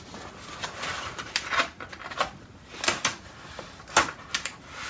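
Crinkling and rustling of a rolled diamond painting canvas and its clear plastic cover sheet being unrolled and pressed flat by hand, with scattered sharp crackles, the loudest about two and a half and three and a half seconds in.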